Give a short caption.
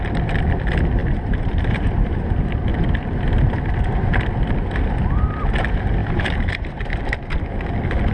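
Alpine coaster sled running down its steel tube track: a continuous rolling rumble of the wheels on the rails, mixed with wind buffeting the microphone.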